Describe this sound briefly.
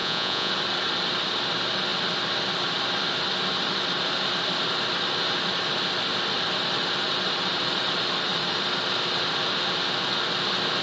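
Soldering fume extractor fan running: a steady, even hiss with a faint steady hum underneath.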